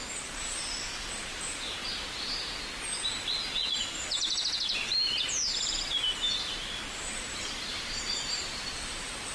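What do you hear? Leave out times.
Birds singing: many short, high chirps, whistled sweeps and quick trills, coming irregularly over a faint hiss.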